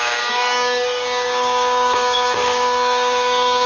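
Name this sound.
power tool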